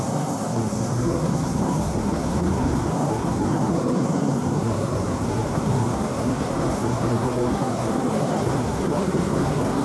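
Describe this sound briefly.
Steady rush of the Kamo River in flood, its muddy floodwater churning into whitewater after a heavy downpour.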